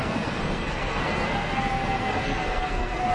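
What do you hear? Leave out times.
Electric multiple-unit train running on the line: a steady low rumble of wheels on rails.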